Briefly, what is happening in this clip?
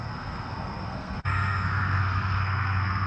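Steady outdoor background noise: a low rumble under a continuous high-pitched drone.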